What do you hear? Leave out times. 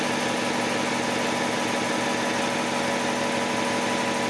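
Maruti 7.5 HP belt-driven piston air compressor on a 500-litre tank running steadily, its electric motor driving the pump with an even mechanical hum.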